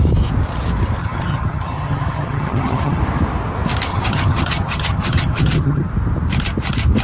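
Distant Eurofighter Typhoon jet, its twin turbofans a low, fluctuating rumble mixed with wind buffeting the microphone. Two short runs of rapid ticks come about three and a half seconds in and again near the end.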